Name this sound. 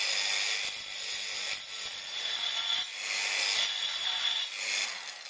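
angle grinder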